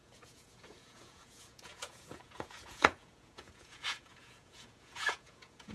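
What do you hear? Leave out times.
Rustling and scraping of a small cardboard box and its packaging as it is opened and handled.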